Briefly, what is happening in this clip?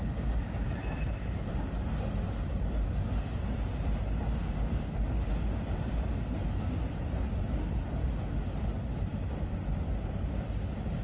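Freight train's loaded flatcars rolling across a steel railroad trestle: a steady, heavy rumble with the clatter of wheels on the rails.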